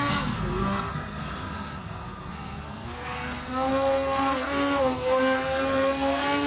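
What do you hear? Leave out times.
Electric RC plane's brushless outrunner (Scorpion SII-2208-1100KV) spinning a 9x4.7 propeller, a buzzing whine that rises and falls in pitch again and again as the throttle changes and the plane sweeps past.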